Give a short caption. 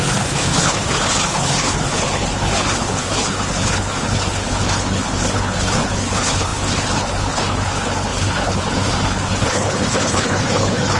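A machine or engine running steadily with a low hum.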